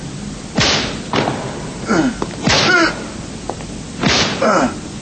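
Whip lashes, three sharp cracks about every second and a half, each followed by a man crying out in pain.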